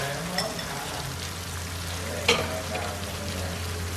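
Crabs in tamarind sauce sizzling and bubbling in a frying pan, a steady crackle over a low hum, with one sharp clack about two and a half seconds in.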